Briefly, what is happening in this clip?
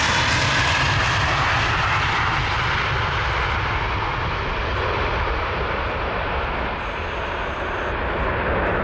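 Airbus A330-300's Rolls-Royce Trent 700 jet engines at take-off thrust during the take-off roll and lift-off. The engine noise grows much louder as the aircraft passes, and a high whine drops in pitch as it goes by. The noise stays loud as the jet climbs away.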